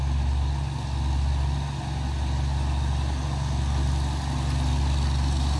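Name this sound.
diesel locomotive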